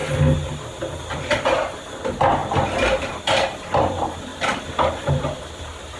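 Kitchenware being handled at a sink: a string of sharp knocks and clatters, about eight in all, the loudest about two seconds in.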